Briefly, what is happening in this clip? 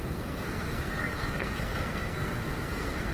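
Small motorboat under way at sea, heard as a steady low rumble of wind buffeting the microphone over the boat's running noise, with a few faint ticks.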